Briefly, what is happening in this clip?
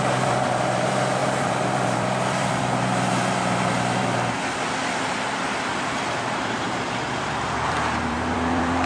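Heavy diesel trucks passing close by with road traffic. Big prime-mover engines run at steady pitches that step up and down several times, under tyre and road noise.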